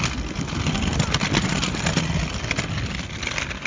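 Wind noise on the microphone of a phone carried on a moving bicycle, with a steady low rumble and many small rattles and knocks as the bike rolls over pavement.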